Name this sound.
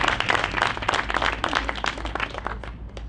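audience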